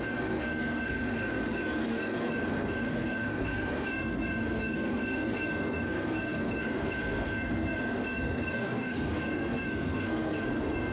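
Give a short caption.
Double-stack intermodal container train cars rolling past at close range, a steady noise of steel wheels on rail, with steady high-pitched tones running throughout.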